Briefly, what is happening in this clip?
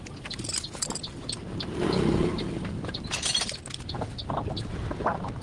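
Scattered metallic clicks and knocks as the parts of a Suzuki engine's cylinder head and rocker gear are handled on a wooden bench, with short bursts of rubbing as a cloth wipes the head.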